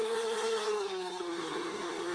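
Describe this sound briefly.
A 250-size quadcopter's brushless motors (RCTimer 2300 kV) spinning 5x3 carbon propellers, a steady high whine.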